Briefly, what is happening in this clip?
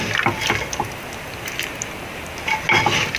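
Ladle scooping thick curry out of a cooking pot and emptying it into a steel serving bowl: soft wet squelches and light scrapes of the ladle.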